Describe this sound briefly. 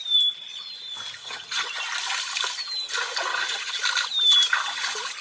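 Stream water trickling.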